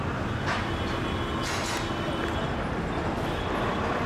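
Steady vehicle and street noise, with two short bursts of noise about a second and two seconds in.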